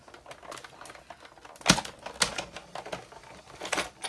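Big Shot die-cutting machine being hand-cranked, pulling a cutting-plate sandwich with a scalloped circle die and cardstock through its rollers: a string of clicks and knocks, the loudest about two seconds in.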